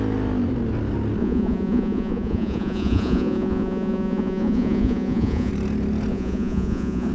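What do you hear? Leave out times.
Can-Am Outlander XMR 1000R's Rotax V-twin engine running, revving up and back down with the throttle several times.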